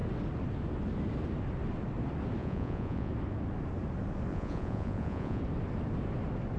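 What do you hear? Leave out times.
Steady low rumble of a moving city bus: engine, tyres and road noise held at an even level.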